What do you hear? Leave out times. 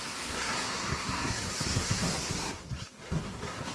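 Plastic pull sled dragged over snow: a steady rushing hiss with irregular low bumps as it slides and jolts, mixed with wind on the microphone.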